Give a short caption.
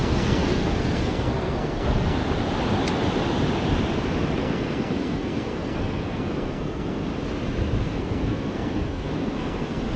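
Ocean surf breaking and washing over a rock jetty, with wind rumbling on the microphone.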